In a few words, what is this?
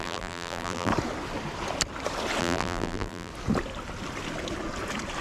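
river water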